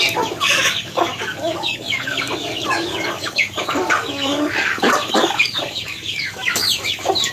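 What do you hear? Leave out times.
A flock of chickens clucking steadily with many short overlapping calls, among ducks and chickens pecking at scattered rice on the ground.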